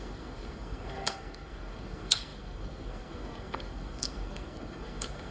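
Close-miked chewing: a few sharp, wet mouth clicks and smacks spaced about a second apart, the loudest a little past the middle.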